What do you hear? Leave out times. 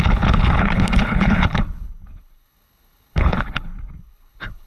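An RC car driving over gravelly tarmac, heard from a camera mounted on the car: a loud, dense rattle of tyres, drivetrain and chassis.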